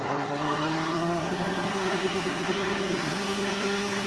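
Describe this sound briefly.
RANS Coyote S4/S5 ultralight's two-stroke Rotax engine and propeller running at takeoff power.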